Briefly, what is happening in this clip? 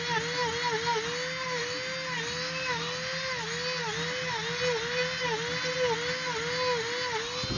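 Rotary tool spinning a concave eye cutter into wood.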